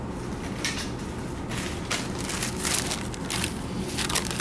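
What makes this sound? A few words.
paper towel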